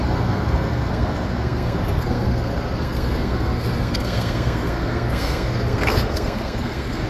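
City street traffic noise at an intersection, with a steady low hum that fades about five and a half seconds in.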